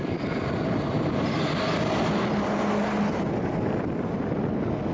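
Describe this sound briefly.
Steady outdoor noise of passing traffic and wind on the microphone.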